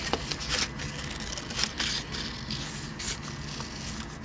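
Scissors cutting painted paper in a series of short, irregular snips, with the paper rustling as it is handled.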